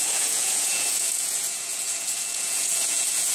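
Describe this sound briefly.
Steady hum and hiss of an automatic submerged arc welding machine laying a seam along a steel beam.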